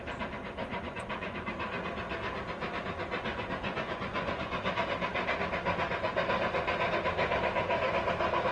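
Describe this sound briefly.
Steam locomotive working hard.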